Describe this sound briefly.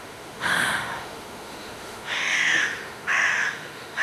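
Crows cawing.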